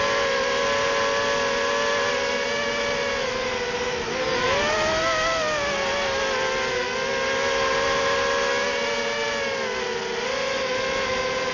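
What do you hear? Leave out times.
Bullet 240R racing drone's brushless motors and propellers whining steadily in flight, several close pitches beating against each other.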